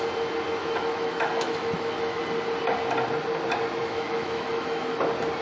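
Half a dozen sharp metallic clicks at irregular intervals as small steel parts of a disassembled Bosch diesel injector are worked with tweezers and a small screwdriver in a holding stand, over a steady hum.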